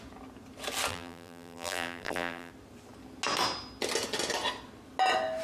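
Chef's knife chopping carrots on a wooden cutting board, four cuts about a second apart, then the knife clattering down and the diced pieces being pushed together. Near the end a stainless steel bowl is set down with a hit that rings on for over a second.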